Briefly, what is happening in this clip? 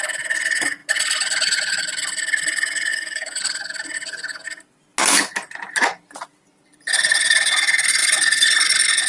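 Fine-toothed hand saw cutting a wooden knife handle held in a vise, in several runs of quick strokes split by short pauses.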